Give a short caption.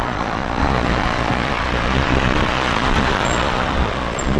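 City street traffic.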